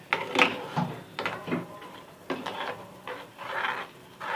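A utensil stirring and scraping a thick chutney paste in a cooking pan: irregular scrapes and light knocks as the sauce cooks down.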